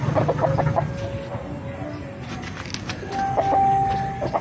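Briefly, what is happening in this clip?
Young rooster clucking in short sharp notes.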